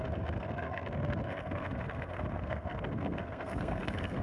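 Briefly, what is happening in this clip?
DIY electric longboard rolling on asphalt at about 10 mph. The 83 mm urethane wheels make a steady road rumble under the whine of its brushless outrunner motor and belt drive.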